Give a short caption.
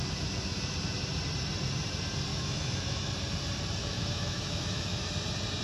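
Airbus A319 jet engines running at low taxi power: a steady, loud rumble with several thin, steady whining tones over it.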